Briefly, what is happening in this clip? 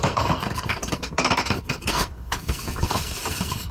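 A small stirring stick mixing watered-down black acrylic paint in a small cup, making a run of quick, irregular taps and scrapes against the cup's sides.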